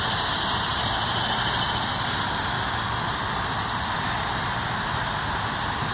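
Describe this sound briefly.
Steady high-pitched drone of insects, an unbroken shrill hum.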